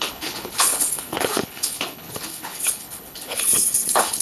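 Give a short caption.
Keys jangling and clicking in the lock of a wooden door as it is unlocked and pulled open, with scattered sharp clicks.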